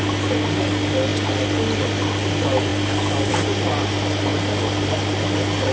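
Steady hum of aquarium air pumps and filtration, with water bubbling and trickling in the tanks.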